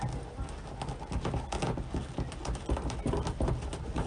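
Irregular light taps and knocks, several a second, as hands gather and fold deco mesh on a craft table's cutting mat.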